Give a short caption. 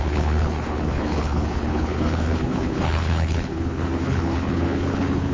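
Paramotor engine and propeller on the pilot's back.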